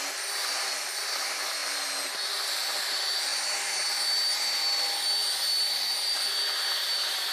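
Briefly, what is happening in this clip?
Porter-Cable 6-inch variable-speed random orbital polisher/sander running steadily with 80-grit sandpaper against the edges of a whitewood 2x6 tabletop, knocking the edges down. A high motor whine that wavers slightly in pitch rides over an even sanding hiss.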